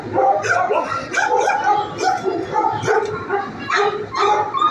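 Dogs in a shelter kennel barking and yelping: many short, overlapping barks in quick succession.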